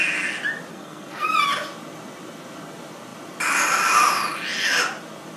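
A baby's breathy, high-pitched laughing squeals in three bursts, the longest about three and a half seconds in.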